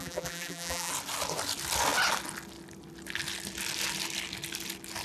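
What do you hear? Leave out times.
A plastic-gloved hand tossing cockles, spring cabbage leaves and shredded carrot with gochujang sauce in a stainless steel bowl: irregular wet squishing and leafy rustling, with the crinkle of the plastic glove.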